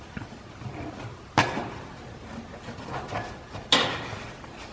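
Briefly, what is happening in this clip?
Handling noise of a cardboard template being fitted and pressed into a sheet-metal tail-light opening: scattered rustling and scraping with three sharp knocks.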